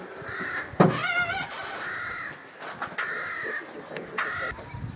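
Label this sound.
bird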